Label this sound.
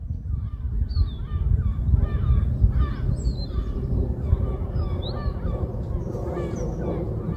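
jet airliner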